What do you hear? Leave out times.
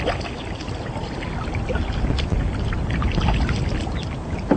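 Kayak being paddled on open water: paddle strokes and water sloshing and lapping around the boat.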